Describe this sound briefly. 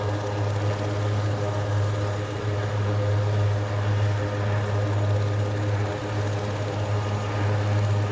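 Aerospatiale AS332L1 Super Puma helicopter running on the ground with its rotors turning. Its twin turboshafts give a steady whine over a constant low rotor hum.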